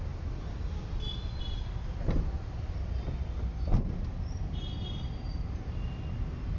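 Steady street traffic noise, with two sharp knocks about two and three and a half seconds in, the second louder.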